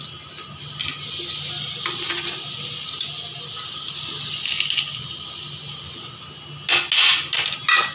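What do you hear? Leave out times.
Lemon juice faintly dripping and trickling from a hand-held metal lemon squeezer into a steel jar of chutney herbs, with a few small ticks.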